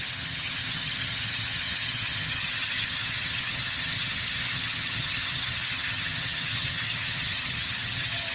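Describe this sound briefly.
Steaks searing in hot oil in a cast iron skillet, sizzling steadily.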